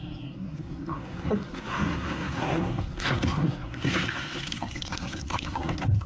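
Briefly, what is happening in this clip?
Water splashing and sloshing with irregular knocks and rattles on a kayak as a hooked snakehead is landed and handled aboard.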